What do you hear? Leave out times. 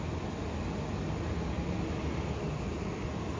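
Nova Bus LFSA articulated city buses driving off along a busy street: a steady, loud engine drone under a continuous wash of traffic and road noise.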